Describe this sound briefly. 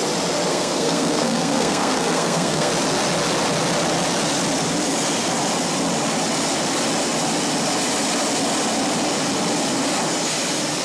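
Jet engines of F/A-18 Hornet fighters running on an aircraft carrier's flight deck: a loud, steady rushing noise with no breaks.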